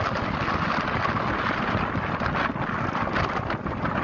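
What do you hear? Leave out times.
Wind rushing and buffeting at the open side window of a moving microbus, over its road and engine noise: a steady loud rush with constant rapid flutter.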